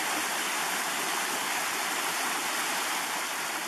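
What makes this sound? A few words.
stream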